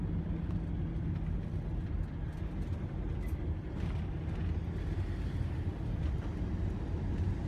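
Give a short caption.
Steady low rumble of engine and tyre noise inside a moving vehicle's cab, with a faint engine hum that shifts in pitch now and then and a few faint rattles.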